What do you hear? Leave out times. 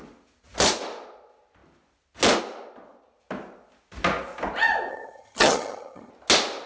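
Latex party balloons bursting one after another as they are stomped underfoot.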